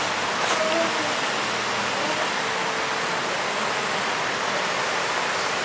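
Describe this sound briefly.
A steady rushing noise, even and unbroken throughout.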